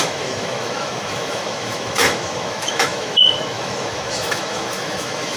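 Kitchen clatter at the stove: a handful of sharp knocks of utensils or pot lids, the loudest a short ringing metal clink about three seconds in, over a steady background rush.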